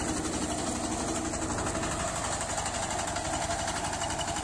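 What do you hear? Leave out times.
Walk-behind power tiller's engine running steadily with a fast rattling beat as it ploughs wet paddy mud.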